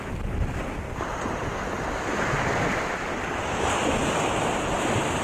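Small shore-break waves breaking and washing up the sand, with wind buffeting the microphone.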